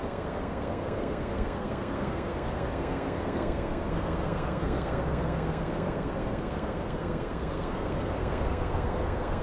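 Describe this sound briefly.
Distant jet airliner, an Airbus A320neo on final approach, giving a steady low rumble with a faint hum, mixed with gusts of wind on the microphone and many short high chirps.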